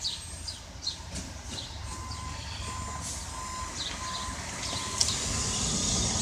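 Steady low rumble of a large vehicle's engine, with a reversing alarm beeping about twice a second for a few seconds midway, and short high chirps now and then.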